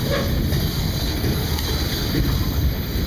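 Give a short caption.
Freight train boxcars and tank cars rolling past close by: a steady heavy rumble of steel wheels on the rails, with faint high wheel squeal at times.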